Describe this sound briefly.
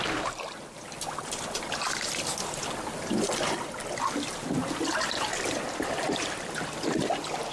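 Water lapping and splashing against the hull of a small boat in irregular splashes.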